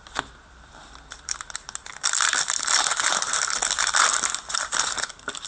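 Trading-card pack wrapper crinkling as it is torn open and the cards pulled out, a dense run of crackling from about two seconds in to about six.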